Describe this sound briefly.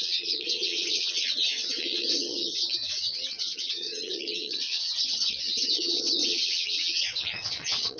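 Aviary songbirds, a chaffinch among them, chirping and singing in a dense, almost unbroken high chorus.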